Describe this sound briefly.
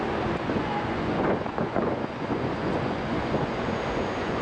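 Vintage R1/R9 subway cars running on an elevated line, heard from inside: a steady rumble of wheels on the rails.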